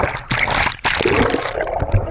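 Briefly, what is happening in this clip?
Sea water sloshing, gurgling and rushing around a camera held at the surface as it dips in and out of the water.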